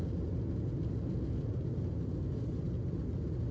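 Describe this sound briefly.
Passenger aircraft engines at takeoff power heard from inside the cabin, a steady, loud, low rumble with the rush of air.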